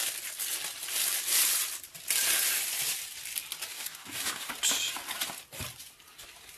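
Clear plastic wrapping crinkling as it is handled and pulled off, with a few sharp knocks near the end.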